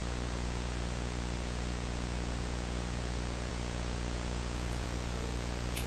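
Steady static hiss with a low electrical mains hum underneath, with a faint click near the end.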